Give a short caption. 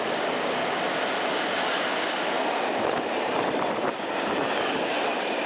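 SBB Re 4/4 electric locomotive hauling a work train past the platform.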